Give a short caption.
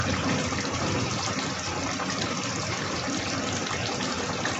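Chicken curry gravy simmering in a kadai, a steady low bubbling hiss with fine crackles.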